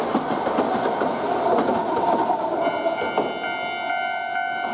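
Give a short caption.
A Japanese level-crossing warning bell ringing steadily with a regular pulsing ding.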